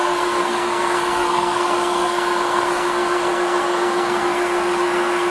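Vacuum cleaner running steadily while parked, a constant motor hum with one fixed tone.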